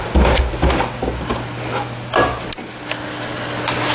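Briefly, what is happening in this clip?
Footsteps going down stairs.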